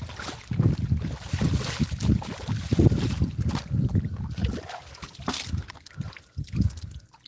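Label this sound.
water splashing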